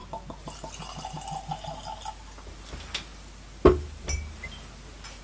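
Bourbon poured from its glass bottle into a tasting glass: a run of quick glugs, about six a second, lasting about two and a half seconds. Then a loud knock about three seconds in and a softer knock just after.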